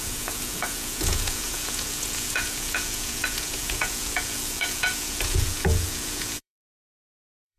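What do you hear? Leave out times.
Diced onions and sliced salami sizzling in a nonstick frying pan, with a wooden spoon knocking and scraping against the pan as they are stirred.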